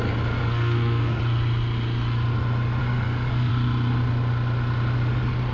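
Husqvarna dirt bike's engine running at a steady speed while riding, a constant drone with no revving or gear changes.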